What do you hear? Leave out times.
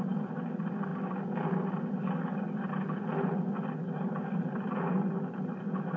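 A steady, dense low rumble with a hiss above it, holding at an even level throughout.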